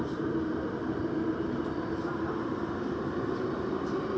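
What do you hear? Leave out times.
Daejeon Metro Line 1 train running through a tunnel: a steady rumble of wheels on rails with a steady hum, growing slightly louder.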